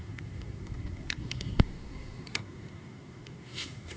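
A few light clicks and taps as a glass cavity slide is handled and set on a microscope's stage, with one sharp click about two seconds in and a brief rustle near the end.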